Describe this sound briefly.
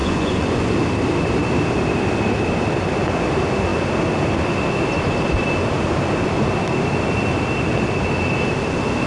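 Steady rush of river water flowing over rocks, with a faint steady high tone running through it.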